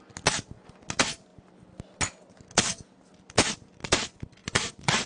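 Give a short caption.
Power tools backing out the Torx bolts of an engine bedplate in repeated bursts.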